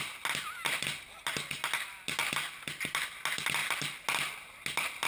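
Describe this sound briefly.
Consumer aerial fireworks firing: a fast, irregular string of pops and bangs as shots launch from the ground and burst overhead into crackles.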